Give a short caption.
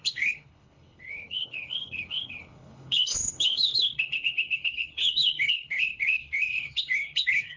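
Orange-headed thrush singing in long, fast runs of high chirping and warbling notes, broken by short pauses, over a steady low hum.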